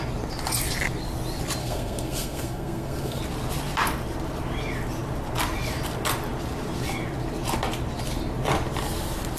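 Hands squeezing and tapping a thin plastic flowerpot to loosen the root ball: scattered plastic clicks and knocks, the sharpest about three and a half seconds in, as the soil and roots slide out of the pot.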